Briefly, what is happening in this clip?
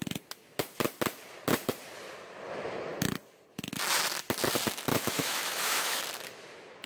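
Display-grade 1.3G fireworks, cakes and aerial shells, bursting overhead: a string of sharp bangs, some coming in rapid clusters, with a rushing noise between them.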